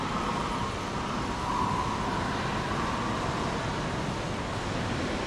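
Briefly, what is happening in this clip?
Steady rumble of city traffic.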